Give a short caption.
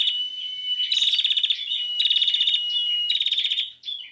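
Bird-lure recording of a prenjak lumut.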